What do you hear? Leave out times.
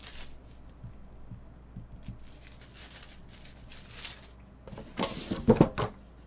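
Plastic shrink wrap and packaging being torn and crinkled off a sealed trading card box, in a handful of separate sharp rips with quieter rustling between them.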